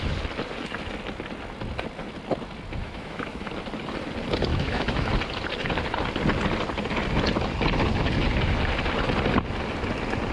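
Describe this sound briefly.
Wind buffeting the microphone of a camera on a moving mountain bike, a loud gusting rumble that swells and falls, mixed with the bike's rolling noise on the trail.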